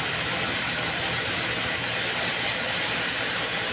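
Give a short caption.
Vertical band sawmill ripping lengthwise through a mahogany beam: the blade and machine give a steady, loud sawing noise that does not let up.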